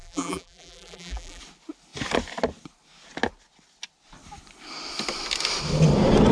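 Light knocks and rustling as shoes are handled in a van's doorway. About four and a half seconds in, the van's sliding side door starts rolling along its track, growing steadily louder toward the end as it closes.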